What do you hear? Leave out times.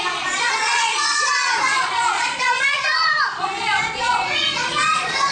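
A room full of young children's voices, many talking and calling out at once in a steady, high-pitched din.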